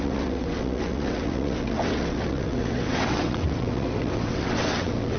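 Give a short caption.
Steady low ventilation hum in a small room.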